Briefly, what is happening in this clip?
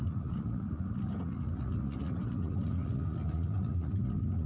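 Car engine and tyre noise heard from inside the cabin while driving: a steady low rumble, with a thin steady whine above it.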